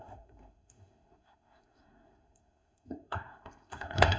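Hands handling small parts and wiring inside the chainsaw's flywheel housing: scattered light clicks, then a louder cluster of clicks and rattles in the last second and a half.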